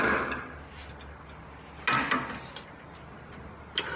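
Metal clanks and clicks of an adjustable sway bar end link being handled and maneuvered into place on the front suspension: a loud clank at the start, another about two seconds in, and a couple of light clicks near the end.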